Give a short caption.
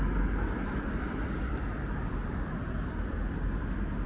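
City street traffic: cars driving past with a steady low rumble of engines and tyres, swelling a few times as vehicles go by.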